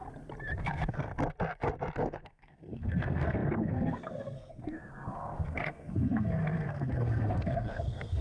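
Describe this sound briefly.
A scuba diver breathing through a regulator underwater.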